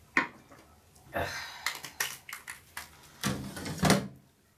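A series of sharp clinks and knocks of a glass and bathroom items being handled, then a mirrored medicine cabinet door being pushed shut, the loudest knocks about three and a half seconds in.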